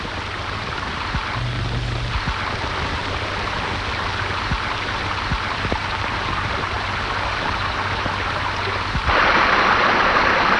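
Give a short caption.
A faint hiss and low hum.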